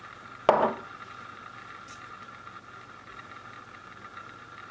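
A single short clack of kitchenware about a second in, dying away quickly, over a steady faint hum.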